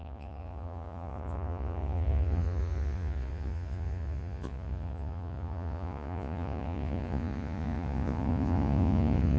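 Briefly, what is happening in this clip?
Road traffic.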